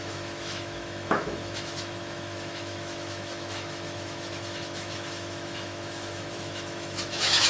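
Hands handling a sheet of paper on a cutting mat: one sharp tap about a second in and a short paper rustle near the end, over a steady low hum.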